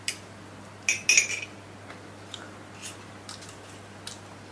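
A fork clinking and scraping against a tall drinking glass as instant noodles are stirred in it. There is a cluster of louder clinks about a second in, then a few fainter taps.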